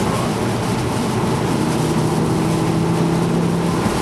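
Car heard from inside the cabin while driving on a wet road: engine running with the hiss of tyres on standing water, and a steady engine note that holds from about halfway through until near the end.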